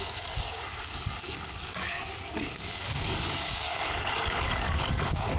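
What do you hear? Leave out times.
Golgappa puris sizzling as they fry in hot oil, a steady high hiss.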